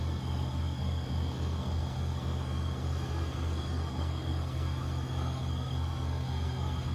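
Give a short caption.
A crab workboat's engine running steadily while underway: a low, even throb with a fine regular pulse.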